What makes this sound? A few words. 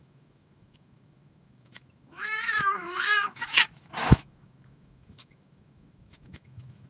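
cat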